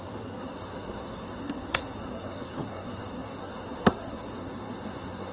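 Food-preparation sounds: three short, sharp knocks, about one and a half, two and a half and three and a half seconds in, the last the loudest, over a steady low hum.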